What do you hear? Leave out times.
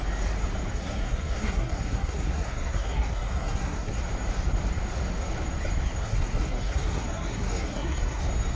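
Cow being milked by hand, with the squirts of milk going into a steel bucket of froth, over a steady low rumble.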